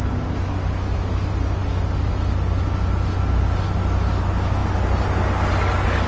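Steady low mechanical rumble, like an engine or traffic, with a noisy hiss over it. A faint thin high tone comes and goes in the second half.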